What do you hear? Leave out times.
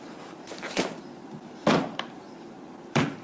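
Parcels and shopping bags being set down on a glass tabletop.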